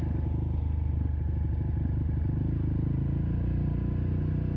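Dirt bike engine running steadily while the bike rides along, heard from on the bike.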